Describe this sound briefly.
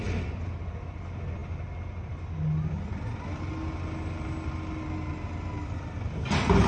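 Front-loading garbage truck's diesel engine running steadily while its hydraulic forks lift a steel dumpster up over the cab.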